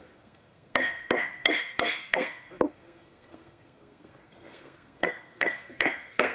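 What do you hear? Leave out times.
Hammer driving nails into wood.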